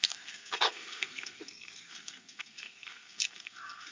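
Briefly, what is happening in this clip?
Metal knife and fork clicking and scraping on a metal camp plate while pancakes are cut and eaten, with chewing.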